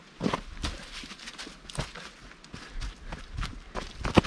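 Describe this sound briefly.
A hiker's footsteps on a steep dirt trail strewn with dry leaves: irregular steps, crunches and scuffs as he picks his way down.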